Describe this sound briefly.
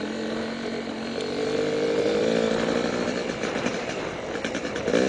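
Yamaha YZ250 single-cylinder two-stroke dirt bike engine under way on the trail. It revs up and eases off again and again as the throttle is worked.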